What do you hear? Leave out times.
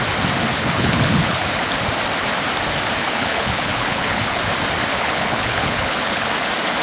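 Creek water rushing steadily over rocks, an even hiss of running water.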